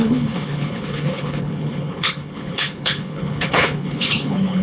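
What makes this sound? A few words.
spoon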